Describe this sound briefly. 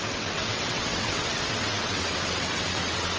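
Milwaukee M18 FUEL 6-inch cordless angle grinder (2980-20) cutting into rusty steel.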